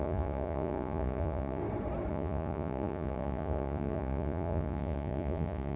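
Turboprop airliner's engine and propeller running with a steady droning hum at taxi power, heard from inside the passenger cabin.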